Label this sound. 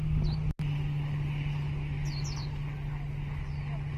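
birds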